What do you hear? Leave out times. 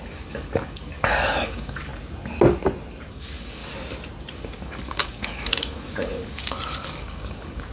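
Close-miked eating.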